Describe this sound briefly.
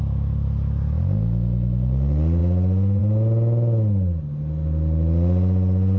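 Lexus IS350's 3.5-litre V6 heard right at the tailpipe through an HKS Hi Power cat-back exhaust with an Invidia mid-pipe.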